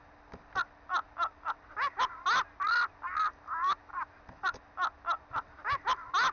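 A baby laughing: a long run of short, high-pitched giggles, a few each second.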